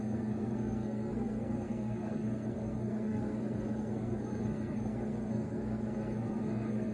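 Steady low mechanical hum with a faint hiss underneath, unchanging throughout.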